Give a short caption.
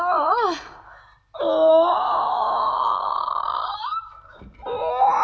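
A woman's theatrical wailing: three long, drawn-out cries, each wavering in pitch.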